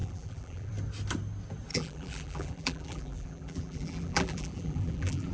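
Hand handling the dropped motor pulley and melted plastic belt cover of a Whirlpool top-load washer: several sharp clicks and knocks over a steady low hum.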